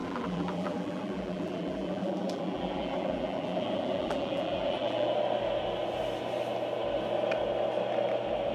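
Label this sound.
noise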